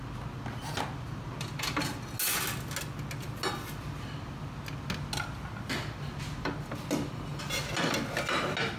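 Scattered clicks and knocks of an espresso machine's drip tray and its cover being pulled out and handled, with a quick run of louder knocks near the end. A low steady hum sits underneath.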